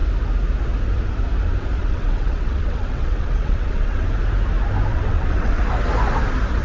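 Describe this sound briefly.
Steady road noise from a car being driven.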